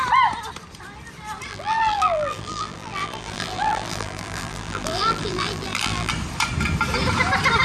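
Children's high voices calling out while they play, loudest near the start and again about one and a half seconds in, over a steady low rumble of outdoor background noise.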